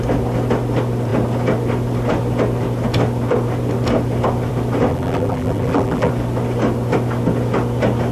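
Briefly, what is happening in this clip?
Electrolux EFLS527UIW front-load washer running a wash with a steady low motor hum.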